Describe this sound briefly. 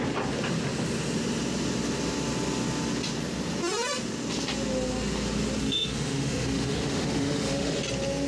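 Heavy diesel engines of a TATA tipper truck and an excavator running hard under load as the excavator bucket pushes the truck up a slope it cannot climb alone, a steady drone with scattered knocks and clanks.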